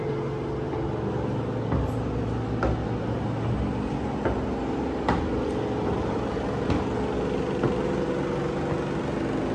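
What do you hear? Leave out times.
Footsteps climbing open-tread stairs.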